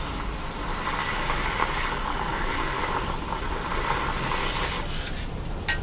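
Handheld battery milk frother whirring as its whisk froths instant coffee in a glass jug, stopping about five seconds in. A couple of light clicks follow near the end.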